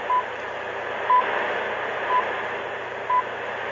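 BBC Greenwich Time Signal pips relayed on shortwave: four short beeps of one pitch, one a second, over steady shortwave hiss, counting down to the top of the hour.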